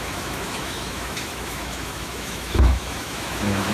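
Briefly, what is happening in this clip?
Heavy hurricane rain falling steadily, a constant hiss of rain on surfaces.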